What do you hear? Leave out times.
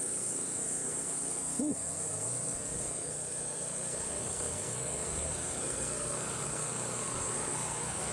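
A vehicle engine running steadily at idle.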